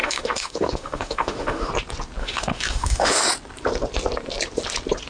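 Close-miked eating sounds from biting and chewing a soft crepe towel roll cake: many small wet clicks and smacks, with a brief louder rustle about three seconds in.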